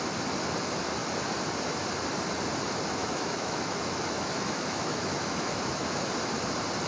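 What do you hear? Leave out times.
Waterfall, a steady, unbroken rush of falling water.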